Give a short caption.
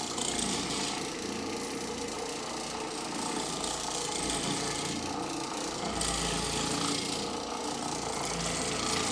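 Oreck Orbiter orbital floor machine running steadily, its motor driving the pad as it is pushed across the carpet.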